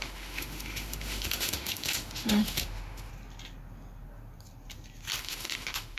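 Paper stickers being peeled off their backing sheet and handled against workbook pages: crinkling and rustling of paper with scattered small clicks and taps, and one brief louder noise about two and a half seconds in.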